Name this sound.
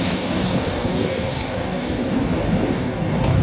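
boat engine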